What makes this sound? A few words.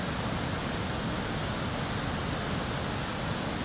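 waterfall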